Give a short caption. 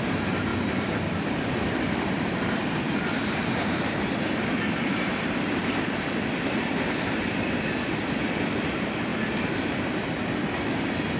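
Freight train of boxcars, hoppers and tank cars rolling steadily past a grade crossing: a continuous, even noise of steel wheels running on the rails.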